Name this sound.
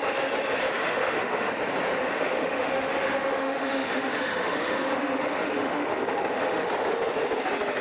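freight train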